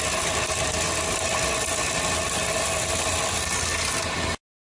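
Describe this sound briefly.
FCS16 Rip-R-Stripper walk-behind floor scraper running steadily as its blade peels a layer of floor covering off concrete and curls it up: a constant machine hum with scraping hiss.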